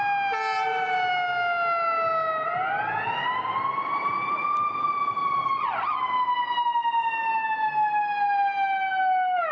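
Ambulance siren wailing, with slow rising and falling sweeps and a quick yelp at the start and again about five and a half seconds in; the pitch drops steeply near the end.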